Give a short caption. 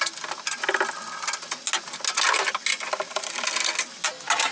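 Screwdriver backing screws out of a microwave oven's sheet-metal casing and the cover being worked loose: irregular metal clicks, scraping and short rasping runs.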